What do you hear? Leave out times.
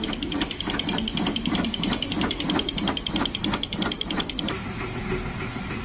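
Portable line boring machines running: motor hum and the boring bar turning in steel bores, the sound changing at each of several cuts.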